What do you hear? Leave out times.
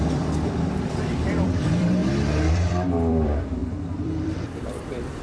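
Street traffic noise with voices in the background.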